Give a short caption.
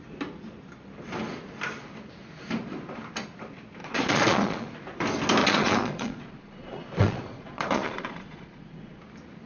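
Scattered clicks and knocks of plastic and metal parts as a Xerox WorkCentre copier's fuser and transfer belt unit are unlatched and handled.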